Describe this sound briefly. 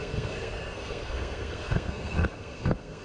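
Heavy wind buffeting the microphone at a gallop.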